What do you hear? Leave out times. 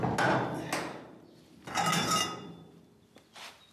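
Metal clanks and knocks from a steel cheater bar and ratchet working a Volkswagen hinge-pin puller under heavy torque, each strike ringing briefly.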